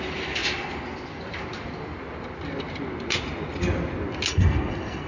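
Sharp metallic clicks, two of them loud and about a second apart, the second followed by a low knock, with fainter clicks around them.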